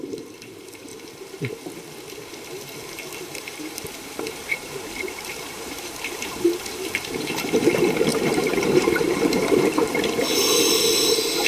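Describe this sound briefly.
Scuba diver's exhaled bubbles from the regulator, heard underwater.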